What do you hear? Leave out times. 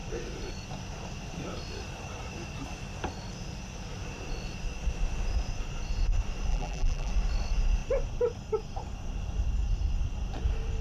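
Night ambience of crickets chirping steadily in high, evenly pulsing tones.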